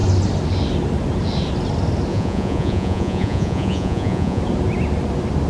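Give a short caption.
Outdoor ambience: birds chirping and trilling.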